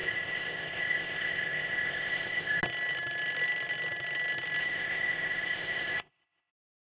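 Alarm clock bell ringing continuously in a steady high ring. It breaks off for an instant about two and a half seconds in and cuts off suddenly near the end.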